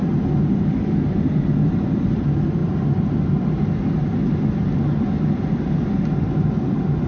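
Steady low drone of an airliner cabin in flight, the jet engines and airflow making an even, unbroken rumble.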